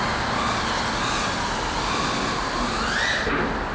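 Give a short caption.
High whine of a micro FPV quad's iFlight 1103 8000kv brushless motors and short props, its pitch rising and falling with the throttle in bursts.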